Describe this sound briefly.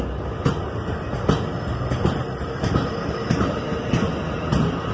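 NJ Transit train of bi-level coaches rolling past.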